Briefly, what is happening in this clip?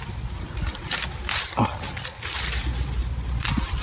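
Dry grass and straw rustling and crackling as a hand grips and pulls at a clump of it, with scattered sharp snaps.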